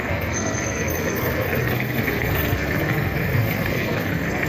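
Busy city street ambience: a steady hum of traffic and vehicle engines, with a thin high hiss over it.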